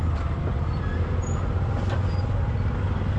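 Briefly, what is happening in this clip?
Steady low rumble of motor traffic going by, with indistinct voices in the background.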